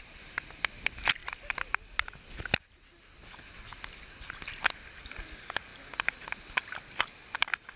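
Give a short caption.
Water sloshing and splashing around a GoPro held at the surface by a swimmer in a waterfall pool, over a steady rush of water.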